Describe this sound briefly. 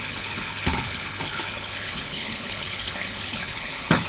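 Water running from a tap into a stainless steel sink while a metal muffin tin is scrubbed and rinsed in soapy water, with scattered knocks and clatters of the tin against the sink.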